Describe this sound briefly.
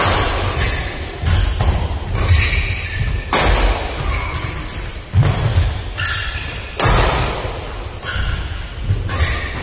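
A long doubles badminton rally.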